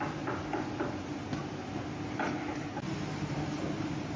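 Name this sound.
machinery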